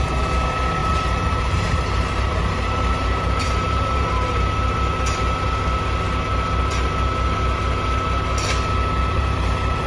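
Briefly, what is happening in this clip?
Concrete mixer truck's diesel engine running steadily with a low pulsing rumble.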